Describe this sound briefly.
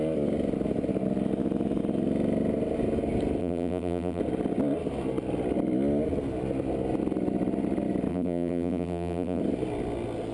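Kawasaki dirt bike engine running hard under the rider, its pitch rising and falling again and again as the throttle is worked, with faint clattering underneath.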